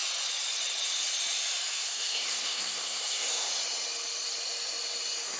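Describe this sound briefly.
Hypertherm HPR400XD plasma arc cutting steel plate, a loud, steady hiss.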